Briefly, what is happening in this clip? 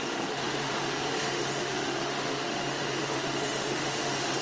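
DCZ70 oscillating-knife flatbed cutting machine running: a steady rushing hum.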